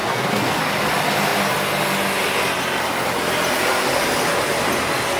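Street traffic: a car running past with a low engine hum that fades after about two seconds, over steady road noise.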